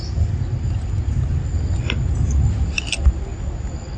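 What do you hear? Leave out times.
Young macaque biting and tearing crisp lettuce leaves: scattered sharp crunches and snaps, some close together, over a steady low rumble.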